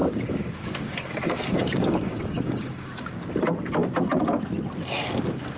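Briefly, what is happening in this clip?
Water sloshing and splashing around a small swamped plywood sailing skiff under way, uneven and gusty, with wind buffeting the microphone.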